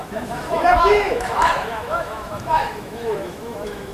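Footballers' voices shouting and calling to one another on the pitch, faint and distant, in a couple of short bursts about a second in and again near three seconds.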